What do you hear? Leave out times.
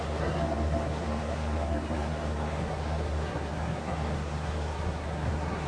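Steady low drone of a cargo ship's engine as the ship passes along the canal, over an even hiss.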